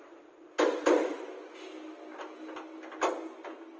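Sharp metal knocks on the steel cab of a Toyota Kijang KF40 during rust repair: two loud ones close together about a second in and another about three seconds in, with a few lighter taps, over a steady low hum.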